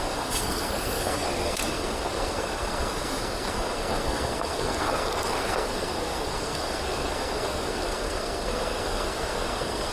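Creek water running steadily over rocks, with a steady high insect chirr underneath and a sharp click about one and a half seconds in.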